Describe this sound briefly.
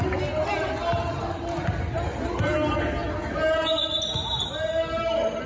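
Basketball bouncing on a hardwood gym floor during a game, with players and spectators calling out throughout, echoing in a large hall.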